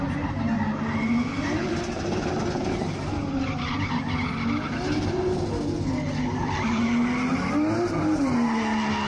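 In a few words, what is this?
drift car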